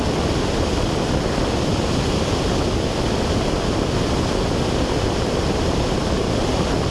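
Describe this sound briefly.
Loud, steady wind noise buffeting the microphone in flight, an even low rushing without any change or break.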